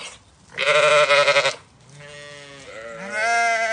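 Zwartbles ewes bleating: one loud, wavering bleat about a second in, then a lower, longer bleat that rises in pitch near the end.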